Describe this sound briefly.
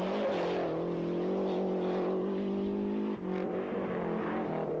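Rally car engine revving hard at full throttle, its pitch climbing and dropping over and over as the driver changes gear and lifts.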